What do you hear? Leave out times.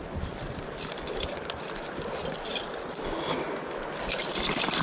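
Jacket fabric rustling and scraping over a body-worn camera's microphone, with light metallic clinks and rattles from a chain fish stringer.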